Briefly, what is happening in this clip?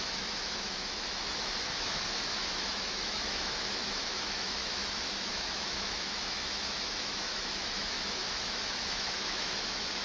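Steady, even rushing of sea and wind streaming past the side of a cruise ship, heard from a cabin balcony.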